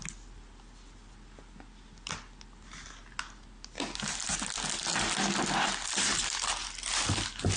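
Clear plastic wrapping on a sealed scrapbooking paper pack crinkling as it is handled by hand, starting about three and a half seconds in after a quiet stretch with two short taps.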